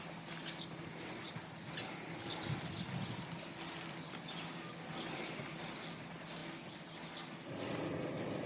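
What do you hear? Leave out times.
A cricket chirping faintly.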